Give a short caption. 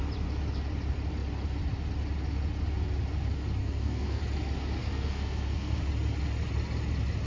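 Steady low rumble of a vehicle engine running at idle, with a few scattered knocks and clanks.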